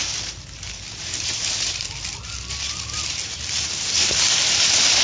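Dry grass stalks and dead leaves rustling and crackling as they brush and bend against the handheld phone, swelling loudest around four and a half seconds in.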